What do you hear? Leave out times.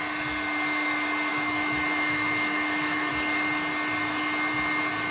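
Electric heat gun running, a steady blowing hiss with a fixed whine, drying the wet-sanded marble surface.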